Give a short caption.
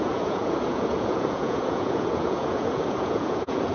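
Steady rushing outdoor noise with no distinct events.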